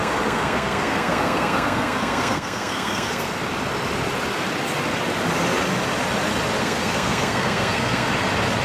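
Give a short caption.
Steady urban road traffic: engines and tyre noise from passing cars and trucks.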